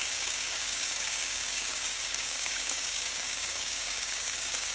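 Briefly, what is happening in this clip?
Thick-cut bacon wrapped around stuffed jalapeños sizzling steadily on a hot Blackstone griddle's flat top, the bacon frying in its own rendered fat.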